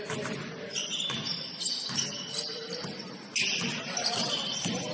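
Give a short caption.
Basketball game sounds: the ball bouncing on the court, short high sneaker squeaks, and scattered voices.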